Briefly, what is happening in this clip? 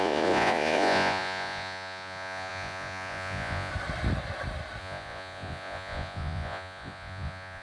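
Passenger train with Intercity coaches approaching and passing at speed.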